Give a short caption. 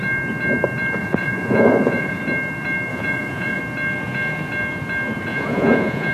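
Railroad grade-crossing warning bell ringing steadily with a fast pulsing beat as a train approaches.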